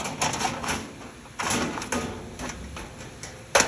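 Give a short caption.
Sheet-metal filing cabinet panels being handled and fitted together: scraping and rattling.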